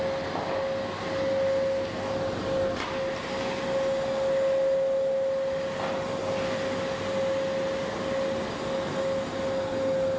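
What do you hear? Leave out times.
Vacuum cleaner running steadily: one constant whine over a rush of air, with a few faint clicks.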